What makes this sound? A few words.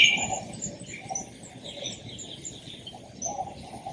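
birds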